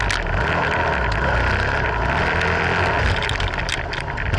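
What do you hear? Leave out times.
Dirt bike engine running as the bike rides a rough, overgrown trail, heard from a camera on the front fork, with scattered knocks as brush strikes the camera.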